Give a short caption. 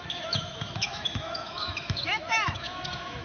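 Basketball game on a hardwood gym floor.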